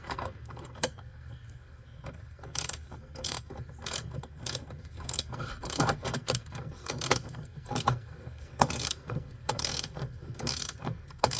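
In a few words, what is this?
ratchet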